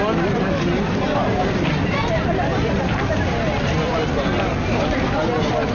crowded bazaar ambience recorded in Xanthi, Greece on a Saturday morning. The bazaar takes place in the centre of the city each Saturday and it is renowned for its oriental character and the diversity of merchandise on display filled with colours, sounds and life.